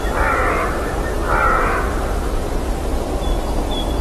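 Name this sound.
crow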